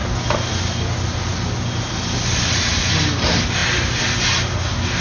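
Hissing of firefighting water hitting a burning small boat, swelling about halfway through, over a steady low rumble.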